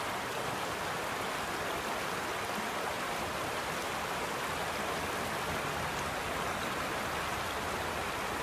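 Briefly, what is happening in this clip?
Shallow, rocky creek rushing over and between stones, a steady, even rush of flowing water.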